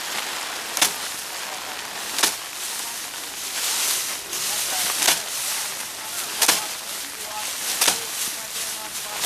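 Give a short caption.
Sheaves of harvested rice beaten by hand against a slatted wooden threshing bench, knocking the grain loose.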